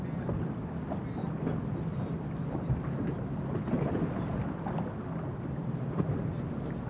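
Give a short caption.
Steady rumbling rush of wind buffeting the microphone and water, with a low drone underneath, heard from a boat at water level.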